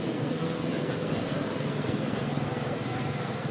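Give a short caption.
A small engine running steadily, a constant droning hum with no change in pitch.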